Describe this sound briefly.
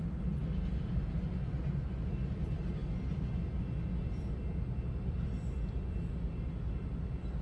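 Freight train of autorack cars rolling past over a road crossing: a steady, even rumble of wheels on rail with a few faint clicks, heard from inside a waiting car.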